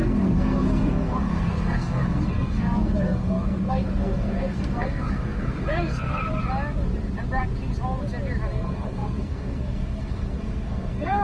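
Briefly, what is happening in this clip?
Car engines idling in the drag-strip staging line.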